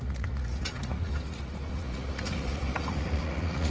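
Green skin being peeled by hand off a luffa gourd: faint scattered crackles and small tearing clicks over a steady low outdoor rumble.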